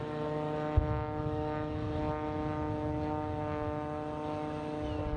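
Propeller aircraft engine running at a steady pitch as the plane flies its display. A short low thump about a second in.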